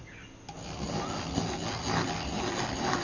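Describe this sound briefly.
Hand-cranked rotary egg beater, its gears and metal beaters whirring and rattling as they churn cake batter in a glass bowl.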